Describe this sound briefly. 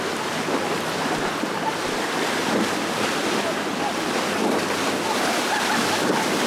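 Rough, churning water and waves breaking around boat hulls, with wind buffeting the microphone and a faint steady boat-engine hum underneath.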